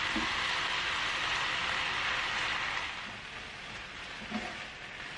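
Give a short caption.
Sliced onions frying in oil in a non-stick pan on a gas burner and being stirred with a wooden spatula.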